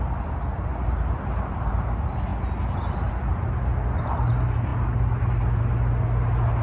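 Steady rush of traffic from a nearby motorway, with a low steady hum joining about halfway through.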